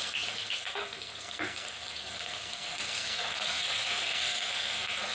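Freshly added sliced onions sizzling loudly in hot oil in a kadhai, with two short knocks of stirring against the pan about one and nearly one and a half seconds in.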